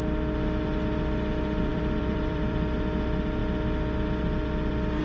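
Volvo EC60E mini excavator's diesel engine running steadily with a constant pitched hum, heard from the operator's cab while the arm holds a suspended block.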